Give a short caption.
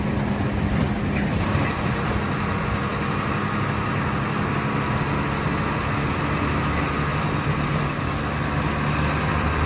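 Hino AK3HR Ranger-chassis bus engine running steadily as the bus drives along, heard from inside the cab.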